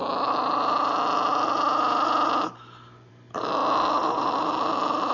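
Small dog growling on cue as a play growl, with a sneaker in its mouth: two long, steady growls, the second starting about three and a half seconds in after a short pause.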